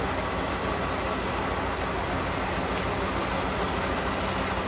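Six-wheeled trial truck's engine running steadily under load as the truck crawls up a steep rocky slope.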